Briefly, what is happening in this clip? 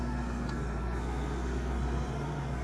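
Wheel loader's diesel engine running steadily as it pushes snow with its front blade, a constant low rumble.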